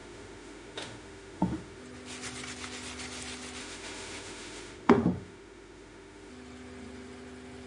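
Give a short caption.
Thin egg-and-flour crepe batter sizzling in a frying pan on a gas stove, over a steady low hum. Two knocks.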